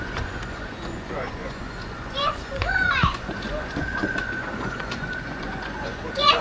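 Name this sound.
children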